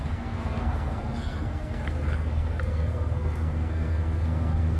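A motor vehicle's engine running steadily, a low hum with a constant pitch that grows slightly louder toward the end.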